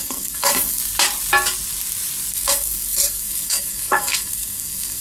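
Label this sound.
stir-frying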